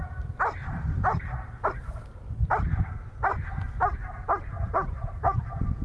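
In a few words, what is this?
dog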